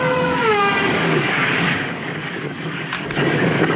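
Amtrak diesel locomotive passing close by with its horn sounding, the horn's pitch dropping as it goes past about half a second to a second in, then the rumble of the passing train. Two sharp clicks about three seconds in.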